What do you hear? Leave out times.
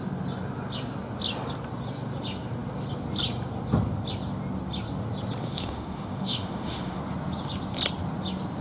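Outdoor ambience of small birds chirping in short, repeated high notes over a faint low hum.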